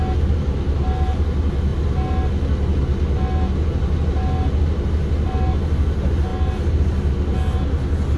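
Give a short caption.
City bus engine running steadily, heard from inside the bus as a low rumble.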